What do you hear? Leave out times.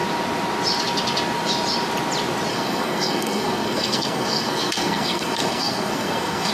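Small birds chirping over a steady background hum.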